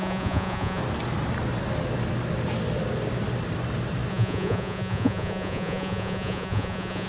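A steady low motor hum with a faint drone that slowly falls in pitch, and a couple of faint clicks late on.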